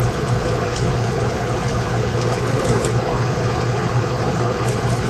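Steady low mechanical hum, like a room fan or air-conditioning unit running, with faint crinkles of a clear plastic sleeve being handled.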